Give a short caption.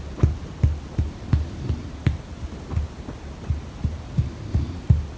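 Hand patting a sleepy border collie in a slow, steady rhythm.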